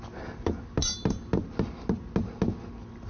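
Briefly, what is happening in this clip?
Rubber mallet tapping a concrete paver block to seat it into its sand bed.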